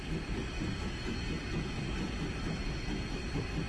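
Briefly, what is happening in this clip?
Rio Grande Southern No. 20, an 1899 4-6-0 Ten Wheeler steam locomotive, running with its train, heard from the cab.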